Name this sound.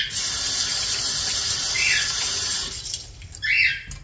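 water tap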